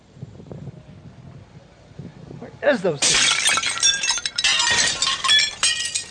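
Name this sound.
plastic bags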